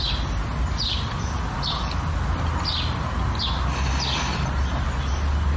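A bird calling in the garden: a short, high note that falls in pitch, repeated about once a second, six times, then stopping about four and a half seconds in. A steady low rumble lies underneath.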